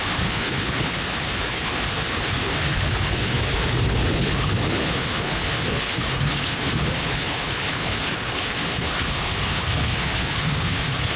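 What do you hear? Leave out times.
Steady rain falling on and running off a house.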